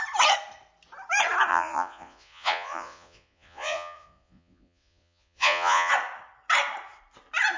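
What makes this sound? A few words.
dog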